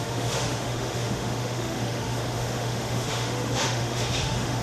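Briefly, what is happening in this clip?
A steady low mechanical hum under an even rushing noise, unchanging throughout.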